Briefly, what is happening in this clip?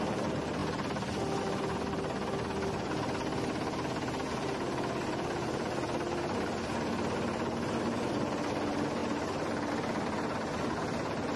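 Loud, steady rotor and turbine noise of a UH-60M Black Hawk rescue helicopter hovering low overhead during a hoist rescue.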